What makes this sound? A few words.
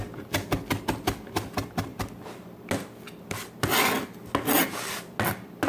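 knife chopping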